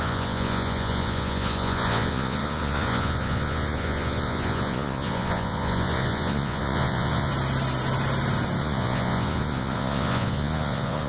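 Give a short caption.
Propane-powered Daewoo GC25 forklift engine running, its pitch rising and falling as it drives and lifts.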